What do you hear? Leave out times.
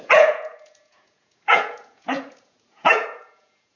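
Dog barking during tug-of-war play over a plush toy: six short, sharp play barks.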